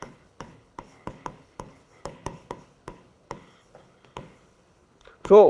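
Pen stylus ticking and scratching on the glass of an interactive display board while handwriting a word: a run of short, sharp ticks, about three or four a second, that stops about four seconds in.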